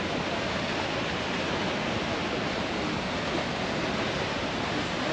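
Niagara Falls pouring over its brink: a steady, even rush of falling water, loud and unchanging.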